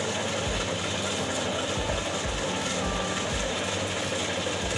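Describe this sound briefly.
Kubota DC35 rice combine harvester running steadily under load as it cuts and threshes standing rice. Its diesel engine and threshing drum make a continuous mechanical din, with irregular low thumps throughout.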